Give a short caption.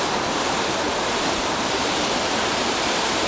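Swift river water rushing over rocks in a riffle, a steady hiss.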